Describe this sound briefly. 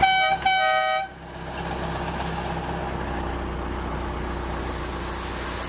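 Narrow-gauge steam locomotives whistling.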